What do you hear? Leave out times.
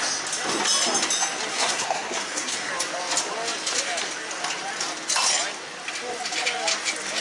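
Voices talking, with frequent short sharp clicks and knocks throughout.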